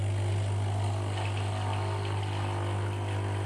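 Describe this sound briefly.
Xiaomi SCISHARE capsule espresso machine brewing: its pump runs with a steady low hum from the moment it starts, with a light hiss of coffee streaming into a glass cup.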